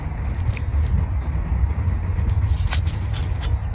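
Metal tweezers working dried leaves out of a succulent rosette: a few light, sharp clicks and scrapes, the clearest about three seconds in, over a steady low rumble.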